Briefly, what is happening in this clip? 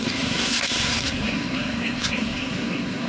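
A metal blade digging into dry, clumpy soil and the soil crumbling as hands pull arrowroot rhizomes loose: scattered knocks and scrapes.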